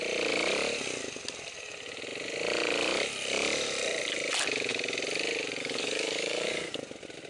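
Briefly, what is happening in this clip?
Trials motorcycle engine running at low revs, blipped up and down again and again as the bike is picked slowly through the scrub.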